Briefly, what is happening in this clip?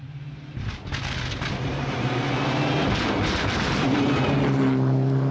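Rally car engine revving hard through the bends, its note climbing and dropping with gear changes.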